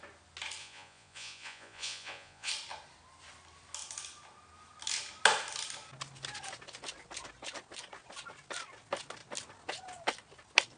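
A ratchet wrench clicking as a bolt is run in on a transmission mounting bracket. Scattered clicks and knocks in the first half give way to a fast run of ratchet clicks, several a second, in the second half. About five and a half seconds in there is one loud, sharp metallic clank with a short ring, the loudest sound.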